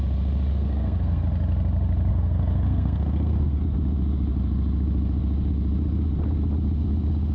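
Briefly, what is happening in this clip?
Clanks and knocks.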